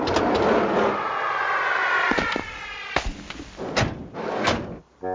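A quick run of sharp smacks as snowballs hit, several in a row, over a whooshing sound that falls slowly in pitch. Near the end a held brass chord comes in and shifts once.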